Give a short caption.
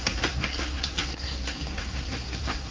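A person chewing crisp battered fried bitter melon: a steady run of small, sharp crunches and mouth clicks.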